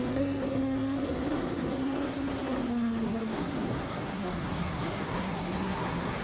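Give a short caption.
Highway truck noise heard from a moving semi-truck's cab: steady road and wind noise under a diesel engine drone that slowly rises and falls in pitch as engine speed changes.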